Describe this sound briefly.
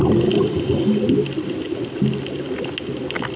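Scuba diver breathing through a regulator underwater.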